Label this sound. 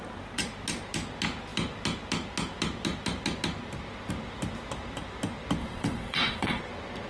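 hammer on anvil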